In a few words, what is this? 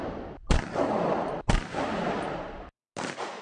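pistol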